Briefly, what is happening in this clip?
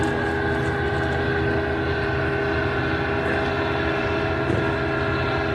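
Powered paraglider (paramotor) engine running steadily in flight, a continuous drone.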